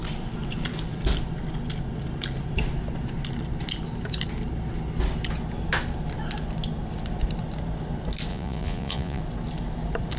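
Eating sounds: chewing and biting, with scattered sharp clicks and crackles as boiled shrimp shells are peeled by hand, over a steady low hum.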